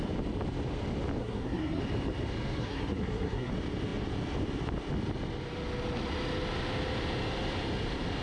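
A car's steady road noise on a paved road: tyre rumble and driving noise with no sharp events.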